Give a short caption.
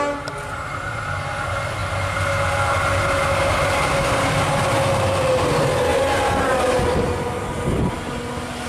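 Two V/Line N class diesel-electric locomotives running light.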